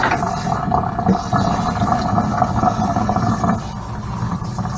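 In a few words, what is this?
sink sprayer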